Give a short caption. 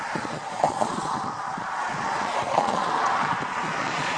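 A car driving along a road.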